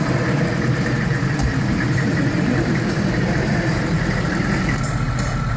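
Engine of a lifted off-road vehicle idling steadily, a low even hum.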